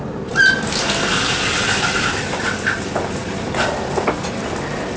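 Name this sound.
shower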